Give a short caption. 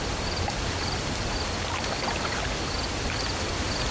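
Night ambience.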